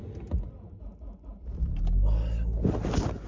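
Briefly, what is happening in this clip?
Car engine being cold-started on an icy night.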